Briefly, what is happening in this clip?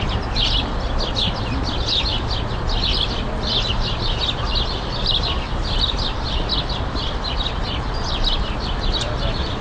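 Many small songbirds chirping continuously in a quick, overlapping chatter, heard faintly over low outdoor background noise.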